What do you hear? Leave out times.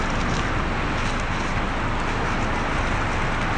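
A car passing on a wet, slushy road, its tyres hissing.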